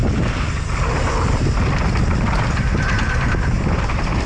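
Wind buffeting the camera microphone on a fast mountain-bike descent, with the tyres running over loose dirt and the bike rattling over the bumps.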